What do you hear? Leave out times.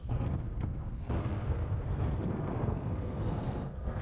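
Airflow buffeting a camera microphone on a pole during a tandem paraglider flight.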